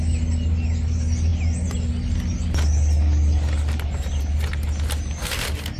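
Steady low hum, louder from about two and a half seconds in, with faint bird chirps over it. A plastic ration heater bag crinkles a few times near the end as it is handled.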